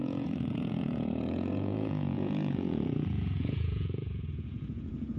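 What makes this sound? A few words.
motorcycle exhaust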